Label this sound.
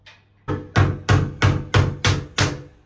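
door banging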